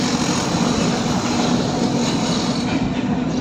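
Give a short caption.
Steady engine and machinery noise: a constant low hum under a continuous rush, with no breaks.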